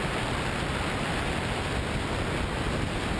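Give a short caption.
Wind rushing over the microphone of a camera on a hang glider in flight, a steady loud rush.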